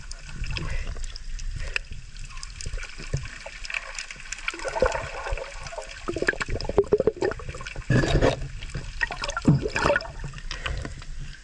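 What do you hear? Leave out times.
Water sloshing and churning around a camera held underwater in the sea, heard muffled, with many scattered clicks and knocks and irregular louder surges.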